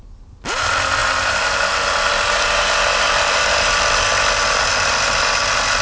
Sound effects > Vehicles
Ford 115 T350 - Motorized side mirror
Ford, Tascam, A2WS, FR-AV2, 2003, Vehicle, 115, Ford-Transit, August, Single-mic-mono, Old, SM57, France, 2025, Van, T350, Mono, 2003-model